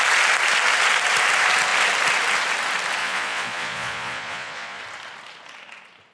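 Audience applauding, dying away gradually over the second half.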